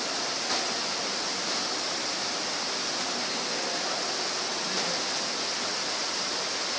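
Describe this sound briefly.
Water running from many taps and splashing onto a heap of aluminium pots and pans: a steady, unbroken hissing splash.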